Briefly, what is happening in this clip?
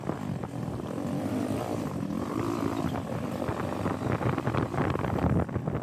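Vehicle engine running steadily while driving along a bumpy dirt road, with rattles and knocks from the rough surface.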